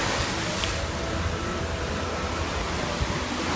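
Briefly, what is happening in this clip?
Water in a ship's swimming pool sloshing and splashing in big waves as the ship rolls.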